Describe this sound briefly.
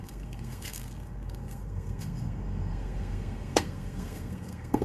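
Hands handling parts and packaging: a clear plastic bag crinkling and tearing, with a few sharp clicks and knocks from handling a metal spanner and parts, over a low rumble.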